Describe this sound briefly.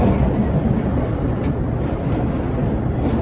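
A vehicle engine idling with a steady low hum under the rush of wind.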